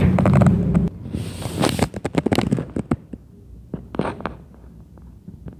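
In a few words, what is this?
stomping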